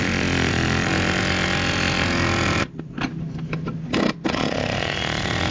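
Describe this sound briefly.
Kubota mini excavator's diesel engine running steadily while it works at breaking a concrete block. The sound dips sharply several times.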